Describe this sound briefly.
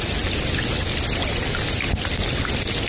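Steady light rain falling on a lake's calm surface and the surrounding forest: a soft even hiss dotted with the small sharp ticks of single drops.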